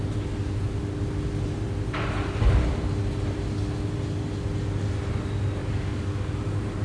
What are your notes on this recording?
early evening in a Prague passage way.